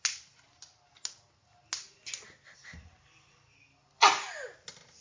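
A woman sneezing once, loudly, into her hand. It comes about four seconds in and follows a few short, sharp sounds.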